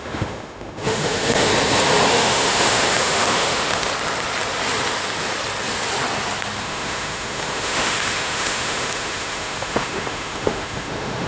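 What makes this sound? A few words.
ambient noise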